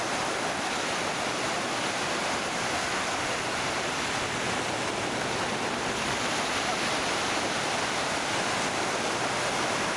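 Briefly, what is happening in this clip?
Sea surf washing onto the shore, a loud, steady rush of breaking waves.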